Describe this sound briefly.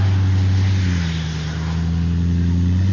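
Lifted Jeep Grand Cherokee's engine running at low revs under load as it crawls over rock ledges.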